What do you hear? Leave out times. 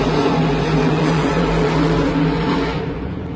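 Two monster trucks' supercharged V8 engines revving hard as they race around the track, the sound rising and falling in repeated surges.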